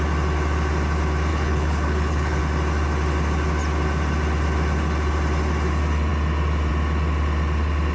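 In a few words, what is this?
combine harvester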